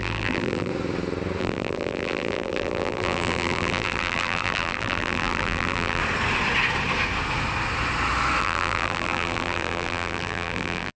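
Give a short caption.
Heavy diesel trucks and other traffic driving past on a road, with engine rumble and tyre noise.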